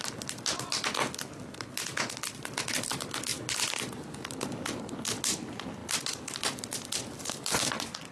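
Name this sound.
wood fire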